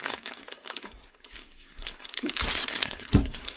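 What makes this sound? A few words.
plastic bag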